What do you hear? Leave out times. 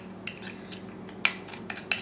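Metal spoon clicking and scraping against a small ceramic bowl in quick, irregular strokes as garlic and coarse salt are mashed into a paste.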